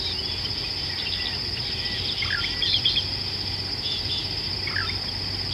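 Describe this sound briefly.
Steady high-pitched insect drone, like crickets, with bird calls over it.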